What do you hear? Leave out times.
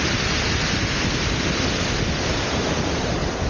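Wind buffeting the microphone with a heavy, steady rumble, over the hiss of surf washing on a shingle beach.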